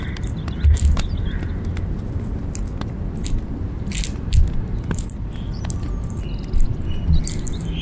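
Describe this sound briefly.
Raw, spice-rubbed chicken breast pieces being threaded onto bamboo skewers by hand: scattered soft, wet squishes and crackles as the skewer goes through the meat. A few sharper knocks stand out.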